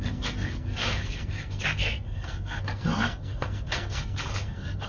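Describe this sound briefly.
Rubbing and scraping handling noise with scattered knocks from a handheld camera being swung about, over a steady low hum.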